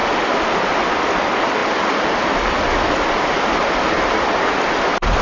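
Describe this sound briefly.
Shallow river running over stones, a steady rush of water.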